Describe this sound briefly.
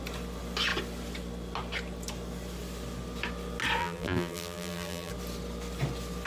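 Kitchen handling sounds from assembling a lasagna in a disposable aluminium foil pan.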